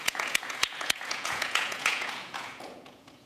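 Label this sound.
applause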